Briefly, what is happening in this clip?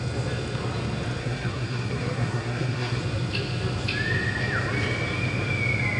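A horse whinnying faintly.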